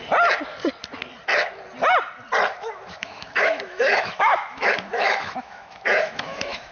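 Young dog barking repeatedly, about nine short barks roughly a second apart, each one rising and falling in pitch.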